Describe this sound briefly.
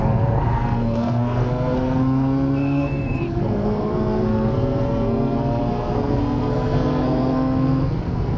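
Mazda RX-8's rotary engine heard from inside the car, accelerating hard through the gears: its pitch climbs and drops back at each upshift several times.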